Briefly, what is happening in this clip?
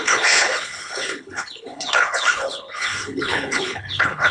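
Irregular sharp clicks and knocks from a Toyota Alphard's EPS steering rack being worked back and forth to test it; the rack still has free play, which the mechanic puts down to worn rack teeth.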